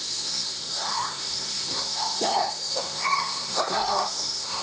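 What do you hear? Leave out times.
Steady, high-pitched droning chorus of summer cicadas.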